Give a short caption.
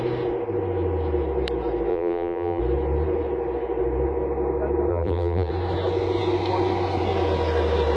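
A 4x4's engine pulling through deep snow.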